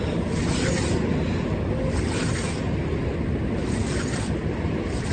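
Spinning reel being cranked in short spells, a soft zipper-like whir about every second and a half, over the steady rush of creek water.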